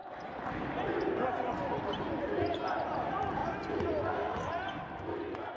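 Basketball game sound in an arena: a ball bouncing on the court under many voices talking and calling out at once, with scattered short clicks and brief high squeaks. The sound fades in at the start and changes just before the end.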